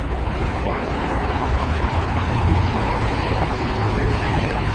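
Steady city traffic noise: a continuous low rumble of road traffic, with one short click just after the start.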